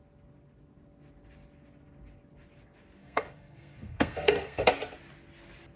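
Kitchen utensils clinking and knocking against dishes: one sharp click about three seconds in, then a short cluster of louder clinks about a second later, with a couple of fainter knocks after.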